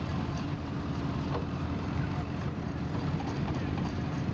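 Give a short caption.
Vintage open-crank stationary engines running steadily, with the knocking and clatter of an engine-driven stone crusher breaking rubble.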